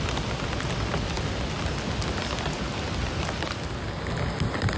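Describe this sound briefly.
Steady hiss of water, with scattered sharp clicks and taps over it.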